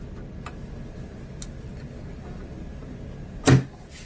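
Hands working a fabric mask into place at a sewing machine, with a few faint ticks, then a single sharp clack near the end. The machine is not yet sewing.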